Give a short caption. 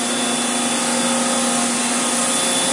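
Steady machinery hum.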